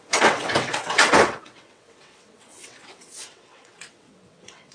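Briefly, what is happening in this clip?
Food preparation on a wooden cutting board.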